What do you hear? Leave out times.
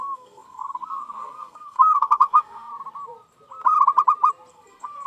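Zebra dove (perkutut) cooing.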